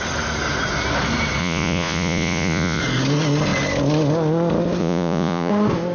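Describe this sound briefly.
Ford Fiesta rally car passing at speed.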